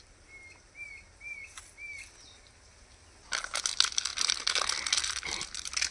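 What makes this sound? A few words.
dry leaves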